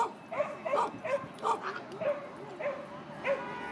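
A small dog barking over and over, about two barks a second.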